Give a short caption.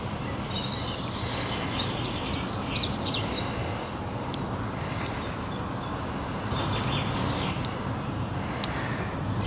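Wild birds outdoors.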